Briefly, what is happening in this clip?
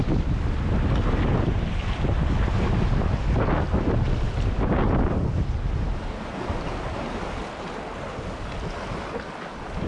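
Wind buffeting the camera microphone over sea water surging and splashing around rocks and kayak paddles.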